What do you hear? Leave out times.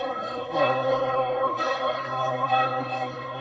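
Augustin, the great church bell of the White Tower in Hradec Králové and the third-largest bell in the Czech Republic, ringing continuously. It strikes again and again, its deep hum and many overtones sounding on between strokes.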